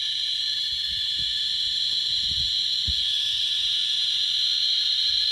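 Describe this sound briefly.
Radiation Alert Inspector USB Geiger counter's audio clicking so fast that it runs together into a steady high-pitched crackle. The counter is held close to uranium-bearing torbernite and reads a few thousand counts per minute.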